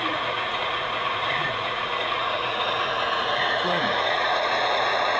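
MTH RailKing RS-5 O-gauge model diesel locomotive running on its track, a steady whirring and rattling of motor and wheels. It gets louder in the second half as the engine comes closer.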